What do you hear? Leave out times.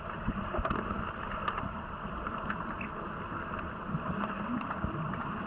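Underwater pool sound heard through an underwater camera during an underwater hockey game: a steady muffled rushing of water and bubbles, with many sharp little clicks and knocks scattered throughout.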